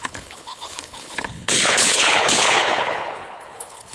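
Shotgun shots at a flushed pheasant: a blast about one and a half seconds in that rolls on with echoing cracks, then a second sharp shot near the end.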